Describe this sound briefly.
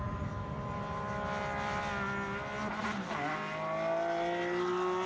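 Ferrari Enzo's 6.0-litre V12 launching with wheelspin and accelerating hard. The revs climb through the gears.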